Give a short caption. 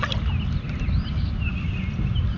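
Birds chirping over a low steady hum.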